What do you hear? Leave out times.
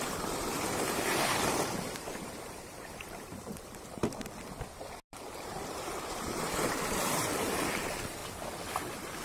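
Small sea waves washing over a low concrete breakwater.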